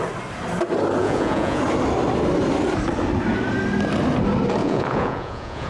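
Skateboard wheels rolling and carving on a concrete bowl, with one sharp clack about half a second in and a quick pair of clacks near the end as the board hits the coping at the lip.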